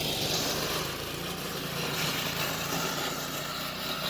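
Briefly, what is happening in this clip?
Billy Goat power rake running under load, its small single-cylinder gas engine humming steadily while the spinning dethatching blades rip through dead grass and thatch.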